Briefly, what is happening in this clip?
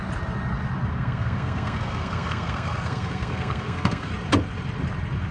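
Ford 6.0 Power Stroke V8 turbo diesel idling steadily.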